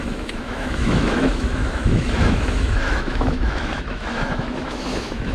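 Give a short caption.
Wind buffeting the microphone of a chest-mounted action camera as a mountain bike rolls down dirt singletrack, with knocks and rattles from the bike over bumps. It grows louder in gusts a few times.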